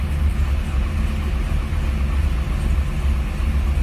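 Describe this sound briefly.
1965 Dodge Coronet altered-wheelbase car's engine idling steadily just after a cold start, a loud, deep, pulsing rumble heard from inside the cabin.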